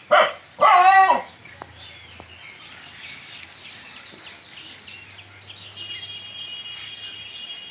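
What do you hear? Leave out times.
A dog barking in short single barks and pairs, about seven in all.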